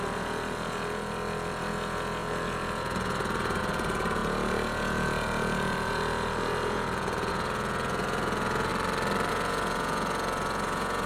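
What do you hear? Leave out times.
British Seagull Model 100 single-cylinder two-stroke outboard running in a bin of water, its propeller churning the water. It runs steadily.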